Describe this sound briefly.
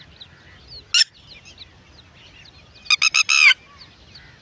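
Red-wattled lapwing giving loud, harsh calls.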